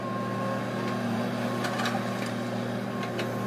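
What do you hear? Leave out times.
Sumitomo SH210 hydraulic excavator's diesel engine running steadily under load with a thin steady whine, and scattered knocks and clanks as the bucket digs soil and loads a dump truck.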